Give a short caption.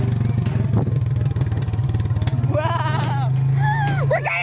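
ATV engine running steadily as it tows a small trailer.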